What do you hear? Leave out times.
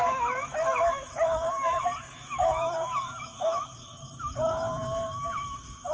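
A pack of beagles baying together while running a rabbit track, with overlapping voices: short choppy notes mixed with a few long drawn-out bawls.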